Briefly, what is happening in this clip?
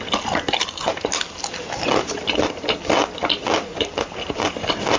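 A person biting into and chewing boneless fried chicken.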